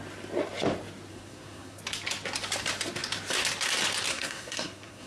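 A metal spoon scraping and tapping as whipped cream is scooped from a bowl and pushed into a plastic piping bag, with the bag rustling. There is one sharp click about half a second in, then a quick run of light clicks and scrapes from about one and a half seconds in.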